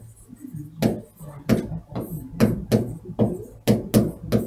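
Marker pen on a whiteboard as words are written: an irregular series of short clicks and scrapes from the pen strokes.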